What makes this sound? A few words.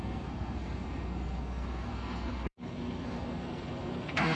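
diesel engine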